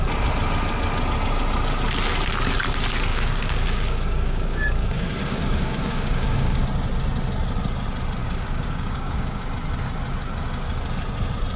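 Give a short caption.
A car's tyre rolling over and crushing small household objects on asphalt, such as a soda can and a toothpaste tube: about six short bursts of sharp cracking and crunching over the steady hum of the car's engine.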